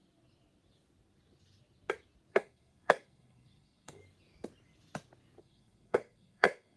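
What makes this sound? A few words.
plastic cup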